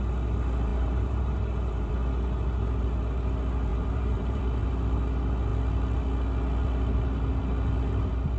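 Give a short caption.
Large John Deere farm diesel idling steadily, a deep even rumble with no revving.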